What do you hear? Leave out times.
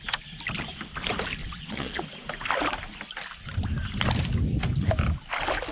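Kayak paddle strokes dipping into and dripping off calm water beside the hull, a dense run of splashes and drips, with swells of low rumble from wind on the microphone.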